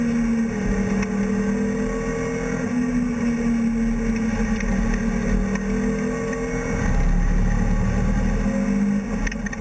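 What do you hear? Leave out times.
BMW E30 race car's engine running hard at racing speed, heard from inside the stripped cabin. Its pitch climbs slowly and drops back a few times as it accelerates and changes gear, over steady road and wind noise.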